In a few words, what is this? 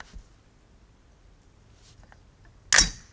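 rifle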